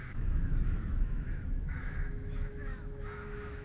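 Crows cawing, about five harsh caws spread across a few seconds, with a faint low steady tone coming in about halfway through.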